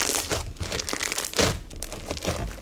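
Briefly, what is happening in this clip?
Silica-bead slime on a white glue base being squeezed and kneaded by hand.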